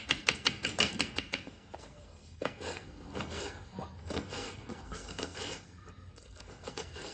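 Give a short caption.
Knife chopping onion on a wooden cutting board.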